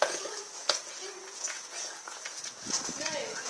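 A Rottweiler gnawing and tearing at a raw pork shoulder: wet chewing and licking with sharp clicks of teeth on meat and bone, the loudest about half a second and half a second in.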